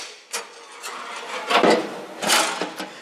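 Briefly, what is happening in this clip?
Hinged stainless-steel front door of an ozone generator cabinet being swung shut: a couple of light clicks.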